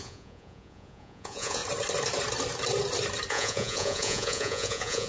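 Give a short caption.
Small wire whisk stirring fast in a stainless steel bowl of jelly powder and hot water.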